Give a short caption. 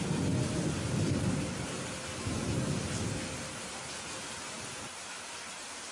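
Steady heavy rain with thunder.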